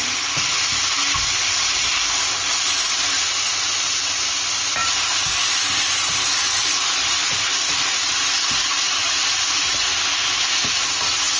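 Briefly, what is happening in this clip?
Beef, celery and pineapple sizzling over high heat in a stainless steel frying pan, stir-fried with a wooden spatula that scrapes and clicks against the pan.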